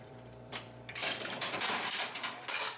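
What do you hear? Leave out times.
1937 Rock-Ola World Series baseball arcade game running: a steady motor hum with a few single clicks.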